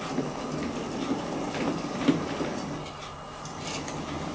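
Hattons OO gauge Andrew Barclay 0-4-0 saddle tank model locomotive running with a short train of wagons: a steady low motor hum with irregular clicks of the wheels over the track.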